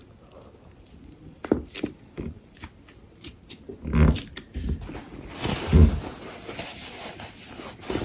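A person chewing a bite of ham and cheese sandwich close to the microphone: soft mouth sounds with scattered small clicks and a few louder short sounds.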